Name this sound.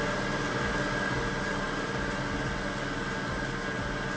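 blender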